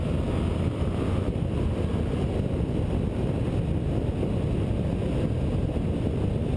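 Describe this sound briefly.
Onboard sound of a Honda ST1300's V4 engine cruising at highway speed, buried in a steady rush of wind and road noise.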